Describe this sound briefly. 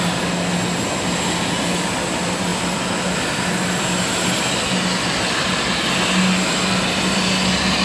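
Steady, loud apron noise around a parked Airbus A380.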